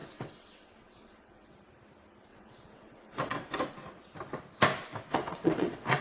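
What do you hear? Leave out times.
Plastic cover of a Ricoh Aficio MP C2500 fuser unit being fitted onto its metal frame by hand: a rapid clatter of plastic and metal clicks and knocks. The clatter comes in two spells.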